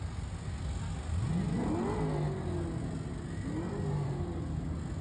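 Classic car engines rumbling as the cars roll slowly by, with one engine revved twice, rising in pitch about a second in and again around three and a half seconds in.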